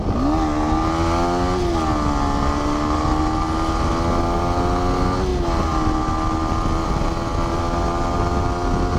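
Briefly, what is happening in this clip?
Yamaha MT-15's single-cylinder engine accelerating hard up through the gears.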